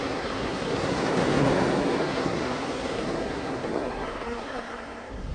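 Sea surf washing onto a shore: one long wave that swells to its loudest about one and a half seconds in and slowly fades away.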